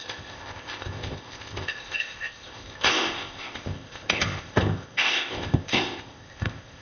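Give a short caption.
Pry bar and hammer working a nailed-on garage door weather strip off the door jamb: irregular sharp knocks and metallic clinks.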